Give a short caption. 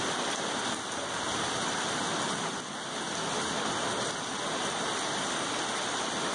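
Steady rain falling, an even hiss of drops that holds without a break.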